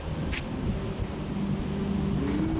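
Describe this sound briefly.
Wind buffeting the microphone on a walk outdoors, with leaves rustling.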